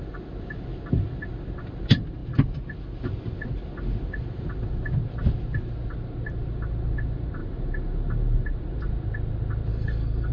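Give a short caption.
Car wash equipment and the waiting car's engine heard from inside the car's cabin: a steady low rumble with a regular light ticking.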